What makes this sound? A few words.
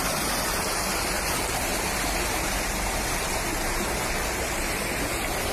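rushing water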